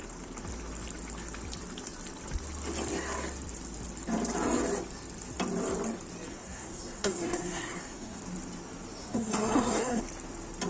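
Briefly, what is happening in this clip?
Potato curry sauce bubbling and sizzling in a frying pan.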